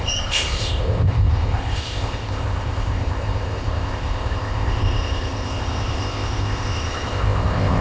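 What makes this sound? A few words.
truck engine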